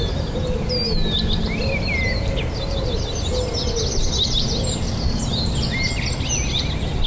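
Outdoor background: small birds chirping and singing, with a few louder chirps, over a steady low rumble.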